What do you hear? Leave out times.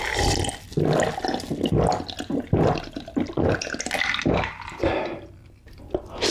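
Close-miked eating sounds: slurping and chewing spicy stir-fried Buldak noodles, wet mouth smacks and clicks.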